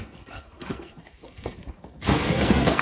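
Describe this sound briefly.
A French bulldog scuffling about with soft knocks and snuffles.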